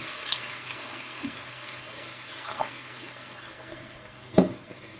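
Soft, steady hiss of a pan of masala simmering after about a cup of water is added, slowly dying down, with a few faint ticks. A single knock about four and a half seconds in.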